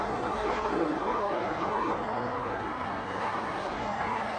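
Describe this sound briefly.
Steady road traffic noise of lorries and cars driving past: continuous tyre noise with the low hum of heavy diesel trucks.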